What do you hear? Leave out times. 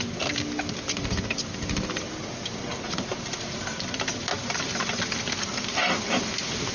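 Handling noises from assembling a DC1100 dust collector: scattered clicks, knocks and rubbing as the filter cartridge, plastic collection bag and fittings are handled.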